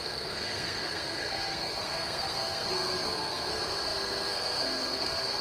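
Steady mechanical running noise from a nearby Ferris wheel, a constant hiss with a high-pitched whine over it; a faint click near the end.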